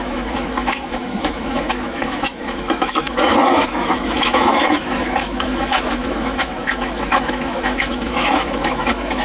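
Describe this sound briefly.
Close-up mouth sounds of a person eating rice, snow peas and glass noodles with chopsticks: steady wet chewing and lip-smacking clicks.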